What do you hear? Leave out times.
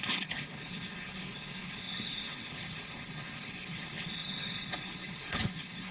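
Insects, crickets or cicadas, droning steadily in a high band.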